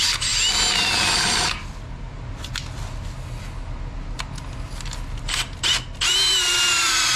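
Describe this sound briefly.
Cordless drill boring into the wood-and-fiberglass laminate around a boat's stern tube.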